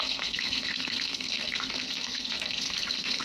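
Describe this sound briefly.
Oil sizzling and crackling steadily in a steel karahi on a gas burner, with scattered small pops.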